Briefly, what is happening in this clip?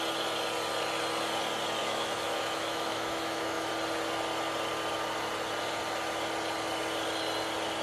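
Pressure washer running, its motor's steady whine under the hiss of ceramic foam spraying from a snow foam lance onto a car.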